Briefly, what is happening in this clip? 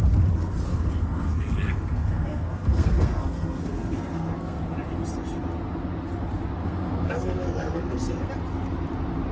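Road and engine noise inside a Toyota sedan's cabin while driving through a tunnel: a steady low rumble with a faint hum.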